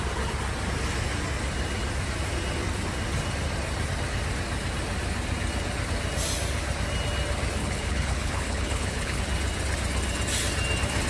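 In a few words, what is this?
truck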